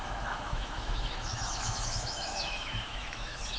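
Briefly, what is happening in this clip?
Wild turkey gobblers gobbling several times in rattling bursts, over a low steady rumble.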